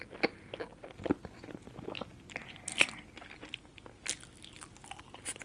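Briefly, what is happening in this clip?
Close-miked eating: a person chewing chocolate cake with M&M's and whipped cream, with sharp crunches scattered through.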